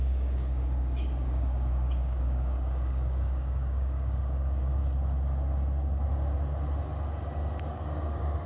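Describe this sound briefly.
Heavy diesel truck engine running steadily under load, a strong low rumble.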